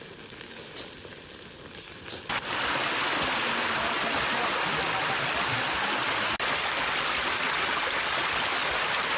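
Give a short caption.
Duck pieces sizzling on a wire grill over a crackling charcoal fire, faint and with light scattered crackles.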